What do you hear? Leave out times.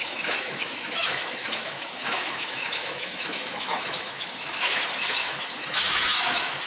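High-speed paper cup forming machine running, its cams, turrets and moulds making a rapid, continuous mechanical clatter.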